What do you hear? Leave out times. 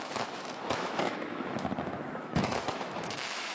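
Aerial fireworks bursting in a rapid, nearly unbroken run of bangs and pops.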